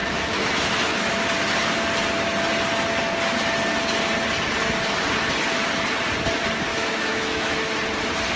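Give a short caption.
Horizontal hydraulic paper baler running: a steady machine hum from its motor and pump, with several held tones over a noisy haze. The sound shifts abruptly a few times.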